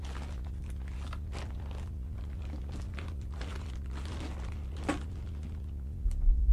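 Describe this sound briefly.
A plastic mailer bag being torn open and crinkled by hand.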